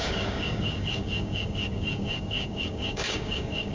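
Hands handling a red electrical wire on a workbench, with a sharp click just after the start and another about three seconds in. Under it runs a steady rapid ticking, about six or seven ticks a second, and a low hum.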